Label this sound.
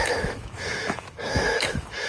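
breathing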